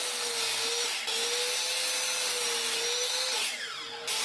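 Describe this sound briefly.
Power tools at work on timber: a cordless driver sinking screws in rapid rattling stretches, alternating with stretches of a steady motor whine that wavers in pitch.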